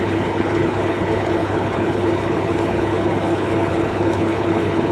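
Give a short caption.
TIG welding arc burning steadily on a 45-degree exhaust tube joint: an even hiss over a low electrical hum, with a few faint crackles.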